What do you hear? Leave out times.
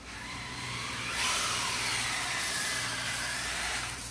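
Electric drive motor and gears of a WLtoys 10428 B2 1:10 4WD RC crawler whirring as it drives across a tile floor, with tyre hiss on the tile.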